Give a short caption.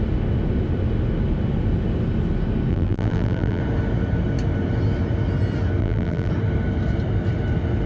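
Airliner cabin noise on the descent to landing: the steady roar of the engines and rushing air heard from a window seat over the wing.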